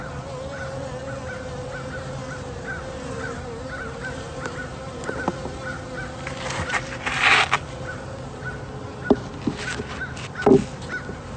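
Honeybees humming steadily around an open hive-top feeder, then a short plastic scrape as the feeder lid is set back on, and a few sharp knocks near the end, the loudest about ten and a half seconds in, as the hive is closed up.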